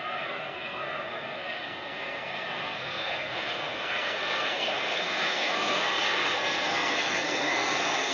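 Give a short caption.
Jet engines of a Boeing 777 twin-engine airliner on final approach.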